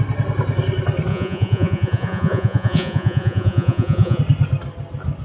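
Honda Shadow Sabre 1100 V-twin cruiser motorcycle running at low speed, its exhaust pulsing rapidly and evenly. A single sharp click sounds about three seconds in, and the engine goes quieter near the end.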